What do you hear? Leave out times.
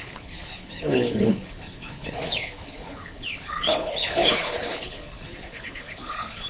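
Young chicken peeping: short high chirps on and off.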